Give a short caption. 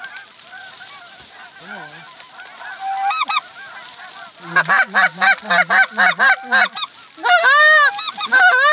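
A large flock of snow geese and greater white-fronted geese (specklebellies) calling in flight overhead.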